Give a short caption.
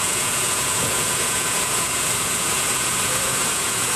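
Large band sawmill running steadily, with a constant high hiss over its motor noise.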